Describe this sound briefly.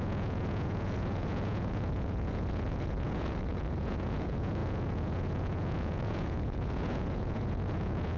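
Yamaha XVS1300's V-twin engine running steadily under way, as heard from the moving motorcycle, with a loud rushing of wind over the microphone.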